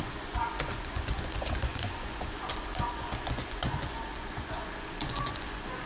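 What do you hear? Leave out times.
Typing on a computer keyboard: irregular keystrokes in short runs, over a faint steady high-pitched whine.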